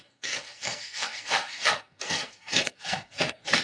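Metal putty knife scraping along the rim of a plaster casting in short repeated strokes, about two or three a second. The blade is working to free the casting where it is sticking to its mold.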